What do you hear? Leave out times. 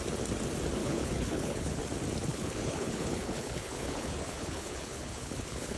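Torrential rain pouring onto pavement and road: a loud, steady hiss of heavy downpour.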